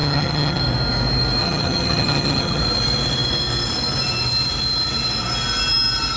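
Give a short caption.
Metra diesel commuter train approaching and passing.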